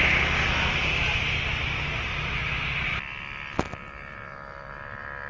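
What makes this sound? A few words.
truck engine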